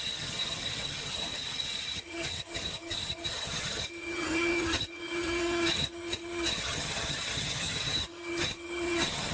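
Makita electric demolition hammer with a wide chisel bit chipping thinset off a concrete slab: loud continuous hammering that starts suddenly just after the start and breaks off briefly several times in the second half, with a shop vacuum nozzle held at the bit.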